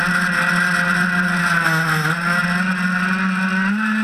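Gas two-stroke Zenoah 26PUM engine of an RC race boat running at high revs, heard from on board with the hiss of spray and water rushing past the hull. Its pitch sags right at the start and again midway as the boat swings through a turn, then climbs back up about three and a half seconds in.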